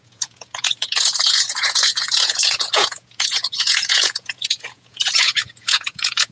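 Foil wrapper of a 2023 Bowman Baseball card pack being torn open and crinkled by hand: a run of crisp rustles with two short pauses, stopping shortly before the end.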